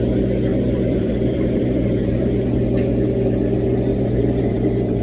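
Steady low machine hum, like a running kitchen appliance motor or fan, with a few constant low tones and no change in level.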